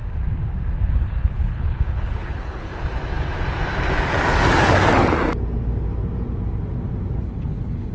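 Car driving on a dirt road, the tyre and engine noise growing louder as it approaches and cutting off sharply about five and a half seconds in. After that comes a steady low rumble of engine and road noise heard inside the car's cabin.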